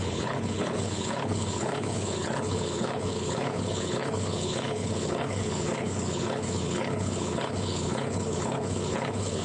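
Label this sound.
truck engine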